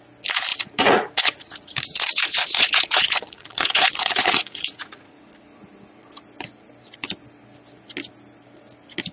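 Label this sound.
card pack wrapper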